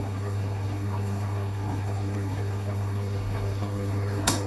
Soundscapes > Indoors
MACHAppl tcl washingmachine eofcycle with beep and birds EM272Z1
A TCL washing machine where, at the end of the cycle, a beep sounds accompanied by bird noises since I forgot to close the window.